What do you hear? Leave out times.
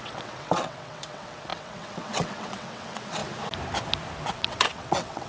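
Knife chopping vegetables on a cutting board.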